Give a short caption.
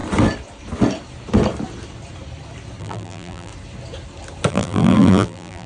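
A cardboard shipping box being handled and opened.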